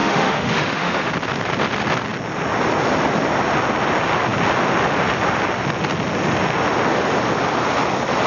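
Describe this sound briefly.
Wind rushing over the onboard camera's microphone on an FPV model aircraft in flight: a steady, dense hiss with a thin, constant high whine above it.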